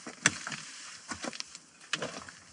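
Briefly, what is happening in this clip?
A hiker's boots stepping on rock, with sharp clicks of trekking-pole tips striking stone at an irregular pace. The sounds grow fainter as the hiker climbs away.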